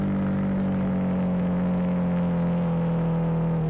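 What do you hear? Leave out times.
Yamaha Vixion Advance's 150 cc single-cylinder engine running loud through a B-Pro5 Alpha Edition aftermarket exhaust while riding at speed. Its note slides slowly in pitch under throttle.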